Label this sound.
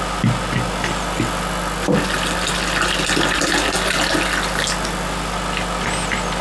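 liquid pouring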